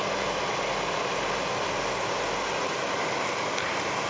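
John Deere 772D motor grader's diesel engine running steadily as the machine drives along, its blade pushing a windrow of coarse gravel.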